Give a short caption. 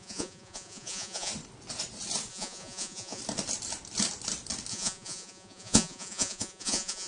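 Broken bottle glass crackling and cracking under the weight of a person lying on it: irregular sharp clicks and crunches.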